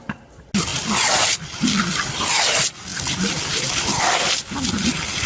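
Garden hose spraying a hissing jet of water, broken by a few short gaps, with a dog's voice over it as dogs snap at the spray.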